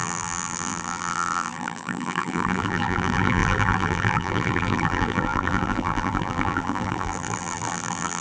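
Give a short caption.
A scuba diver breathing through a regulator, heard underwater through the camera's waterproof housing. Exhaled bubbles rumble and gurgle, alternating with hissing inhalations, three slow breaths in all.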